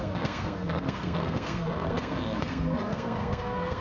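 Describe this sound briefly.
Motorcycle engines revved hard while standing still, the throttle blipped up and down again and again, with crackling exhaust pops as flames shoot out of the exhausts.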